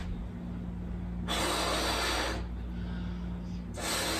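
Breathing while a woman blows up a rubber balloon: two long rushing breaths, about a second each, the first about one and a half seconds in and the second near the end.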